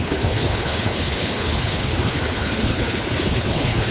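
Water spray from a Magic Wand neXus touchless car wash beating steadily on the car's body and windows, heard from inside the cabin as an even hiss.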